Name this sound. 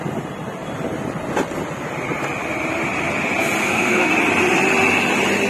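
vehicle engine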